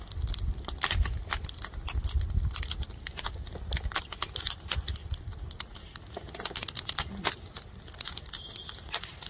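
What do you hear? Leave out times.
Wood campfire crackling, with irregular sharp pops and snaps from the burning logs.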